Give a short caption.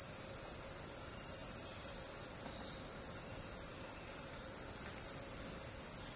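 Night insect chorus in tropical forest: crickets trilling in a dense, steady, high-pitched drone.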